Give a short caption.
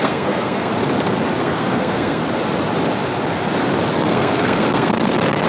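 Longboard wheels rolling fast on asphalt, a steady rumble mixed with wind on the microphone. Several short hissing wheel slides stand out.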